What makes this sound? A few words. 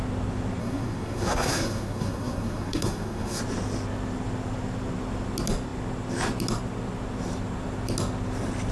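computer mouse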